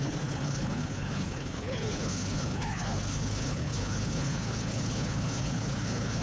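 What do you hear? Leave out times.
Open off-road vehicle's engine running steadily as it drives along a dirt track, a continuous low drone with road noise.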